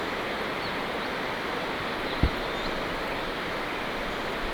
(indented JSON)
{
  "title": "Tuban, 達仁鄉台東縣 - At the edge of the mountain wall",
  "date": "2018-04-06 07:12:00",
  "description": "Stream sound, At the edge of the mountain wall, Bird call, Birdsong across the valley",
  "latitude": "22.44",
  "longitude": "120.86",
  "altitude": "257",
  "timezone": "Asia/Taipei"
}